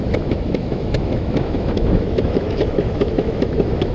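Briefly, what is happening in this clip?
Wind rushing over the microphone together with the rumble of longboard wheels rolling on a paved path, with occasional light clicks.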